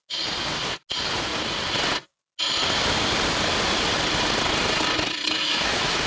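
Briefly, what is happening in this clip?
Turning gouge cutting the wet spalted beech blank on a wood lathe.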